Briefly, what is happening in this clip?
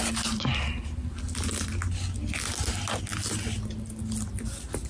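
Close-up eating sounds: a crispy fried chicken sandwich being bitten into and chewed, with irregular crunches and wet mouth clicks.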